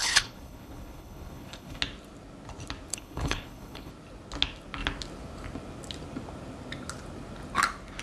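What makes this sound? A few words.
camera shutter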